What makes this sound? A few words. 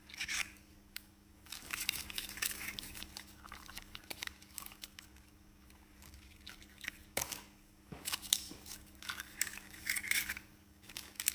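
candy wrapper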